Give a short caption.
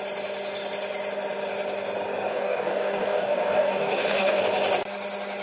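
Bandsaw running with a steady motor hum while its blade cuts through a wooden board. The cutting noise swells and falls as the wood is fed, with several sudden changes in level.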